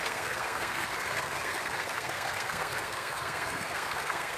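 Steady splashing and churning of water as a dense crowd of young common carp feeds at the pond surface.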